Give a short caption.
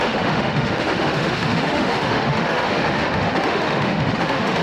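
Soviet electric commuter train (elektrichka) running past close by.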